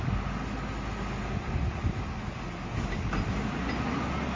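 Wheel loader's diesel engine running as the machine moves, a steady low rumble, with a few light metallic clinks about three seconds in.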